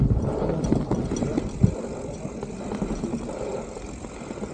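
A mountain bike crash in mud: a heavy thump right at the start and another about two seconds in, then rattling and scuffing of the bike and rider on the ground.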